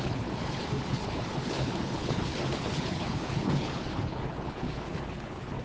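Steady water and wind noise on a slow-trolling boat, with a hooked jack crevalle splashing at the surface beside the hull as it is landed. A short sharp knock comes about three and a half seconds in.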